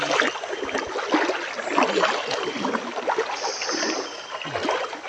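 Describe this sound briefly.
Shallow river water splashing and trickling, with irregular splashes throughout.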